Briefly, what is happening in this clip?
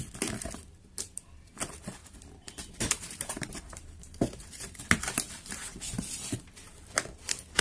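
A cardboard parcel and its packing tape being torn open by hand: irregular tearing, crackling and crinkling.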